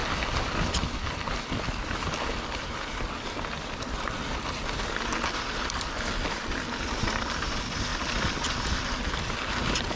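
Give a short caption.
Wind buffeting the microphone of a handlebar-mounted camera on a mountain bike, over the steady noise of its tyres rolling on a dirt trail, with scattered clicks and rattles from the bike.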